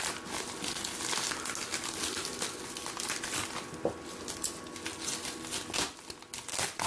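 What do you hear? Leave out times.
Plastic mailing bag being cut open and its contents pulled out: continuous irregular crinkling and rustling of the plastic.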